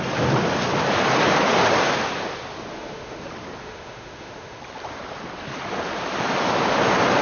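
Ocean waves, a steady rush of surf noise that swells twice: once about one and a half seconds in and again near the end.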